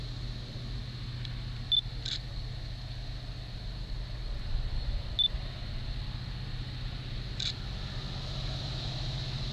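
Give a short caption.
Diesel freight locomotive approaching from a distance: a steady low engine rumble that grows slightly louder. A few brief high-pitched chirps sound over it.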